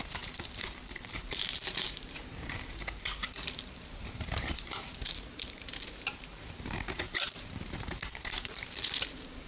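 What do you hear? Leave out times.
A blade cutting and carving very dry, hard soap: a dense, irregular run of crisp crunching and crackling strokes.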